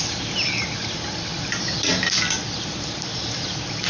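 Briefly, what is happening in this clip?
Small birds chirping over and over, with a few sharp clicks and knocks scattered through.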